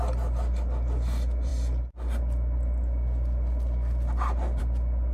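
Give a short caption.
Chef's knife slicing through a rolled egg omelette and meeting a bamboo cutting board, a few separate cuts, over a steady low hum.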